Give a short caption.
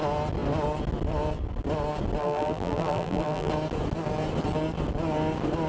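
A KTM supermoto's single-cylinder engine heard from on board, pulling hard and held at high revs.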